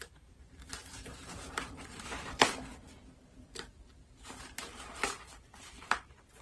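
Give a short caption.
Seam ripper cutting stitches out of a seam, with fabric rustling: faint, irregular snips and small clicks.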